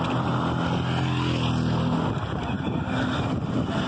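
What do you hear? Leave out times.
Wind rushing over the microphone of a camera on a moving bicycle.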